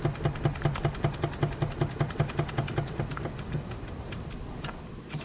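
Meccano toy steam engine running, its cylinder chuffing in an even beat of about five or six strokes a second. Near the end the beats weaken and die away.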